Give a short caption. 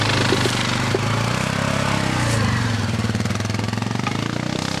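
ATV engine running under load as the quad climbs a loose, leaf-covered dirt slope, its pitch rising and falling with the throttle.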